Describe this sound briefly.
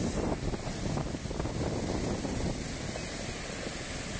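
Ocean surf breaking and washing up a sandy beach, with wind rumbling on the microphone.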